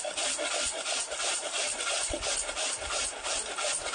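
Peeled raw potato rubbed up and down a hand grater: steady, even grating strokes about three times a second.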